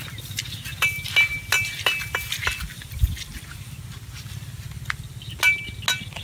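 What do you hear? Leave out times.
Cast net being gathered and handled, its rim weights clinking together in scattered sharp clicks, several with a brief metallic ring, over a steady low background hum.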